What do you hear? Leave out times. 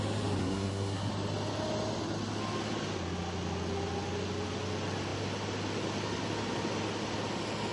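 Cable logging yarder's diesel engine running steadily under load.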